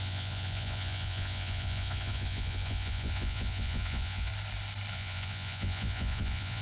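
Shelled river clam meat sizzling in hot fat and shallots as it is tipped from a plastic colander into a pot and stirred with chopsticks. A steady frying hiss, with a run of low knocks through the middle and again near the end.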